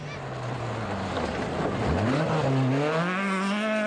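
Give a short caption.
Ford Escort rally car's engine revving hard on a gravel stage.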